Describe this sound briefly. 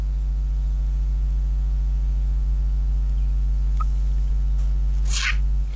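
Steady electrical mains hum, a low buzz at 50 Hz with its harmonics stacked above it, running unchanged.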